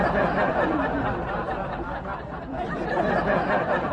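A dense babble of many voices talking and laughing at once, steady throughout.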